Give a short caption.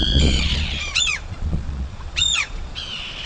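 Underwater sound on a scuba dive.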